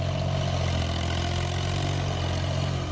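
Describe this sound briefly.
VST Mitsubishi Shakti VT 224 mini tractor's diesel engine running steadily while it tows a loaded trolley, its speed rising and falling slightly.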